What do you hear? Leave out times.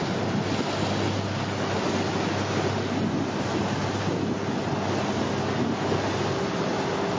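Wind rushing over the microphone and sea water washing against a boat's hull, over a steady low hum from the boat's engine.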